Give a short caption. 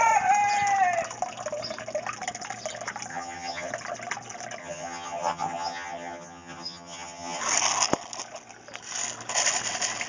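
Water steadily splashing and trickling into the aquaponics fish tank from the grow bed's return.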